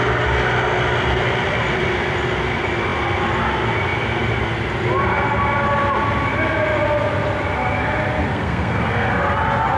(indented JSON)
{
  "title": "Mitte, Berlin, Germany - nachbarn buhen baergida aus",
  "date": "2016-09-26 21:13:00",
  "description": "von ca. 50 polizist/inn/en begleitet, werden ca. drei dutzend baergida demonstrant/inn/en von nachbar/inne/n ausgebuht. //neighbours booing at a few dozens of right-wing baergida-demonstrators.",
  "latitude": "52.54",
  "longitude": "13.38",
  "altitude": "42",
  "timezone": "Europe/Berlin"
}